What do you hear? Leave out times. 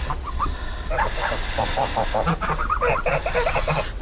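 Geese honking over and over, with calls overlapping in quick succession.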